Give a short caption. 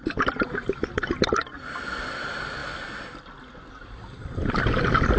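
A scuba diver breathing through a regulator, heard from the diver's own position, about five breaths. Each inhale is a short hiss with a whistling tone from the regulator, and each exhale is a longer, louder gurgling burst of bubbles.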